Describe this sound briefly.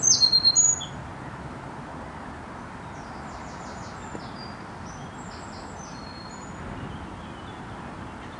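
Small birds calling in high, rapid trilled phrases.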